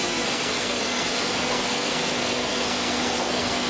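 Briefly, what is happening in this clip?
Sawmill machinery running: a loud, steady mechanical noise with a constant hum, with no distinct cutting strokes standing out.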